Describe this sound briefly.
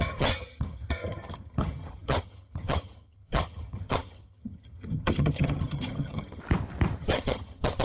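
Semi-automatic pistol firing a long string of shots, mostly in quick pairs, with short breaks while the shooter moves.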